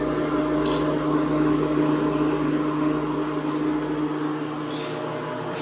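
A steady hum of a kitchen appliance, made of several even tones, with a few light clinks of a wire whisk against a stainless steel mixing bowl: one about a second in and two near the end.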